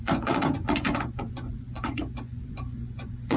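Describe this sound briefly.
Rimbault bracket clock ticking steadily.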